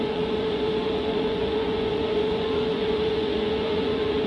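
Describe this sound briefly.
Steady machine hum: one constant tone over an even hiss, with no change in pitch or level.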